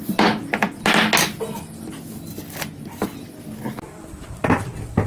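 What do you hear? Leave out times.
Curved pine workpieces knocking and clattering against each other and the workbench as they are handled and stacked.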